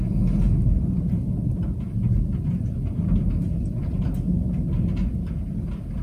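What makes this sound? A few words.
thunder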